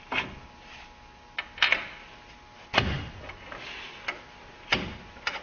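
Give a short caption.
Irregular metal clicks and clinks as the front brake caliper and its mounting bolts on a Ford F-250 Super Duty are worked into place by hand over the rotor.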